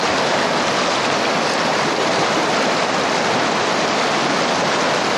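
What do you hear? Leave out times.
Steady rushing of a fast-flowing river riffle.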